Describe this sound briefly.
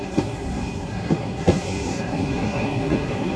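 Comeng electric suburban train passing close by, its wheels clicking over the rail joints under a steady rumble and a thin high whine.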